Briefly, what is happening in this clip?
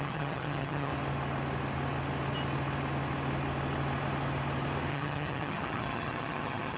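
Freightliner side-loader garbage truck's diesel engine running steadily at low speed.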